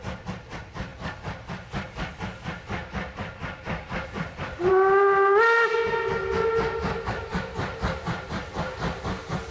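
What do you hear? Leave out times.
DR class 52.80 two-cylinder 2-10-0 steam locomotive 52 8134 working toward the listener with a steady rhythmic exhaust beat, and steam hissing from cylinder drain cocks that no longer close properly.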